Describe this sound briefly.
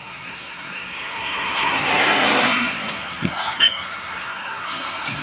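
Two road vehicles pass close by, each swelling and fading.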